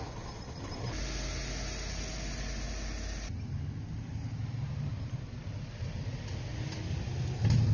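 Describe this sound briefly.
Outdoor street sound with a motor vehicle engine running, the background changing abruptly a couple of times.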